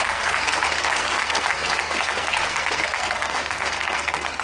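Audience applauding, many hands clapping at once, easing off gradually toward the end.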